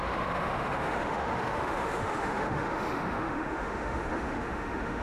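Steady rush of wind over the microphone of a handlebar camera on a moving e-bike, mixed with car traffic running on the road alongside.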